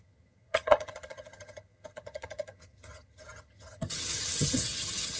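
A knife chopping quickly on a wooden cutting board, starting with a sharp knock about half a second in. About three and a half seconds in, bacon starts sizzling in a hot frying pan with a steady hiss.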